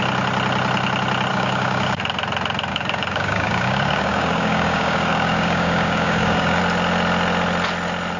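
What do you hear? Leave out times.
Handmade miniature tractor running after being switched on.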